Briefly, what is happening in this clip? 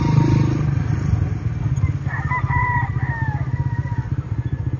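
Motorcycle engine running steadily at cruising speed, with a fast, even pulse.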